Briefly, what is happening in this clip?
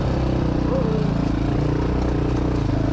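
KTM dirt bike engine running under load while riding.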